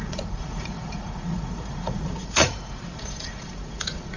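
Light metallic clinks and taps of a tool working on an e-bike's handlebar stem, with one sharp knock about two and a half seconds in.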